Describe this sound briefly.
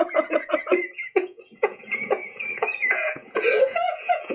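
People laughing hard.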